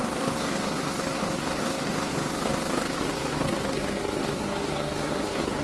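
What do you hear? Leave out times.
Nigata NGT5 diesel generator engine running steadily with no exhaust fitted.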